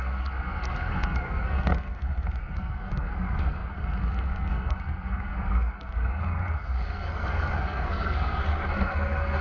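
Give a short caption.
Motorcycle riding at road speed, heard from a bike-mounted camera.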